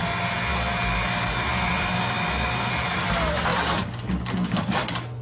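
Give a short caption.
A small electric motor, such as a power tool, running steadily with a faint whine.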